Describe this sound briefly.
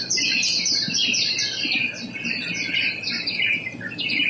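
Many small birds chirping and trilling together in a dense, continuous chorus that swells and ebbs in waves, over a faint low background rumble.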